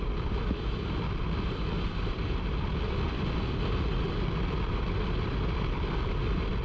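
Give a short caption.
Turbocharged side-by-side UTV driving along a dirt road, its engine and driving noise running steadily.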